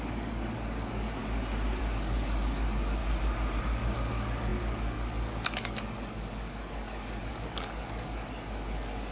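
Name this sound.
background noise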